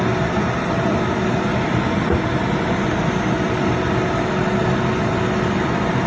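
Steady low hum and hiss with a faint steady tone in it, broken by a single sharp click about two seconds in.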